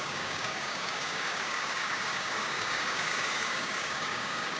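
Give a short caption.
00 gauge model train, a Stanier 8F locomotive hauling car-carrier wagons, running along the track with a steady rushing rattle of wheels and motor.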